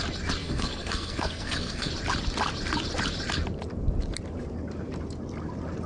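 A rapid, even series of sharp clicks, about three a second, over a steady low hum. The clicking stops about three and a half seconds in, and a single sharper click follows.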